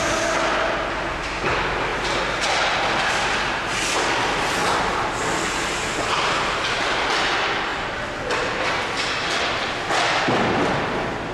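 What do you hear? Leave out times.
Repeated thuds and knocks of hockey pucks and play striking a goaltender's pads, stick and the rink boards, over a steady noisy din of an ice rink.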